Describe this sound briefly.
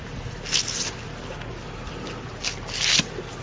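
A knife slicing through a fish's belly skin in a few short rasping strokes.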